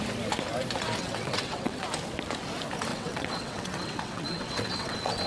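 Outdoor murmur of people's voices, with many sharp, irregularly spaced clicks and knocks throughout and a faint thin high tone in the second half.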